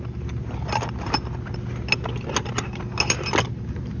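Loose metal hand tools clinking and clanking against each other as they are rummaged through, in a quick irregular run of sharp clinks, busiest in the middle.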